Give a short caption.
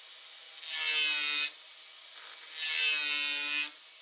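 Angle grinder with a thin cut-off disc running and dipping again and again into a stainless steel plate.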